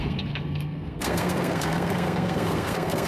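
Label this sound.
pickup truck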